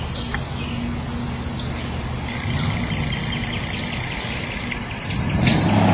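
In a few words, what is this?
motorcycle engine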